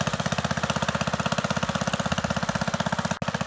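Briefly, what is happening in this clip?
1962 Bolens Ride-A-Matic garden tractor engine running steadily under way with a fast, even firing beat while it tows a loaded spreader.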